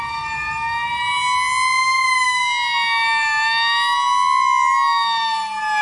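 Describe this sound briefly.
Emergency vehicle sirens, including an ambulance's, sounding as the vehicles pass: wail tones sweeping up and down, at times two sirens overlapping.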